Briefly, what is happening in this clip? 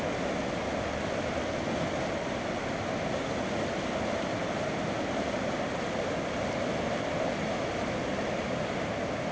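Swollen floodwater rushing and churning in whitewater past a bridge's piers: a loud, steady roar of water.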